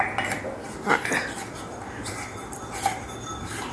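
Scattered small clicks and glassy clinks as a light bulb is fitted into the light kit of a running Hampton Bay Brookhurst ceiling fan, over the fan's steady low hum.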